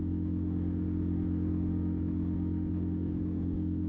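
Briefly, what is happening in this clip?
Small boat's outboard motor running steadily at cruising speed.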